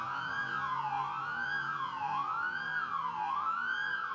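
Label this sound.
siren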